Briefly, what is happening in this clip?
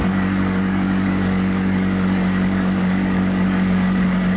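McLaren 600LT's twin-turbo V8 running at a steady idle just after starting.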